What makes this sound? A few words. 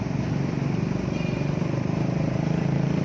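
vehicle engine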